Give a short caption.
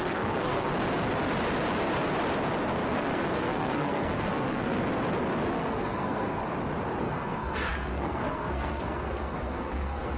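Loud, steady wind rushing over the microphone of an electric scooter riding through city traffic.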